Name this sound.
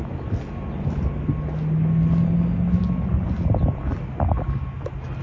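traffic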